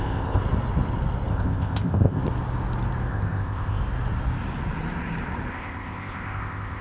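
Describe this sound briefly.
Steady road traffic going by on the bridge, a continuous rumble of car and truck tyres and engines.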